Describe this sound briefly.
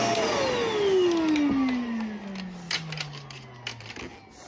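Shark upright vacuum cleaner running steadily as it is pushed over carpet.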